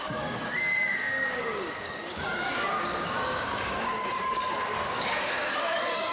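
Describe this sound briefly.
Basketball game in an echoing sports hall: the ball bouncing on the wooden court, with players' shouts.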